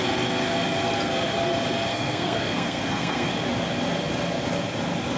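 Electric meat band saw running steadily, its blade cutting through a large catla carp, with a steady high whine over the machine noise.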